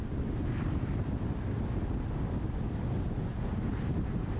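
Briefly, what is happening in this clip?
Car driving along: a steady low rumble of tyres on the road and the engine.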